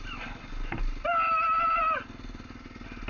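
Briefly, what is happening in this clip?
Dirt bike engine revving in two bursts heard from the rider's seat.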